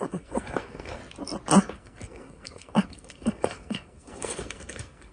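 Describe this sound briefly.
A Chihuahua gnawing on a hard deer antler chew: quiet, irregular clicks and scrapes of teeth on antler.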